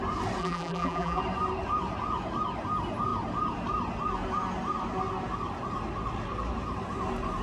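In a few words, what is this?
siren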